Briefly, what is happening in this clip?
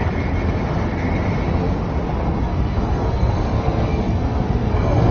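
Outdoor city ambience: a steady low rumble.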